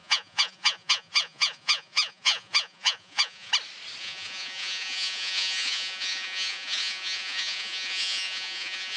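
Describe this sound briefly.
Black-necked stilt calling.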